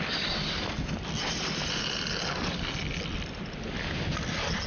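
Wind buffeting the camera microphone, a steady low rumble, with a couple of faint clicks.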